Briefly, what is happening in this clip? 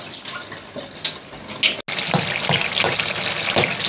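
Sliced potatoes frying in hot oil in a pan, stirred with a spatula.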